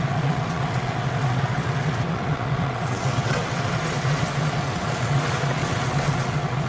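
Beaten egg sizzling in a hot rectangular tamagoyaki pan as it is poured in and rolled up with chopsticks, over a steady low hum, with a faint click about halfway through.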